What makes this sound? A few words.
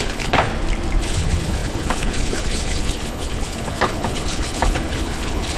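plastic bag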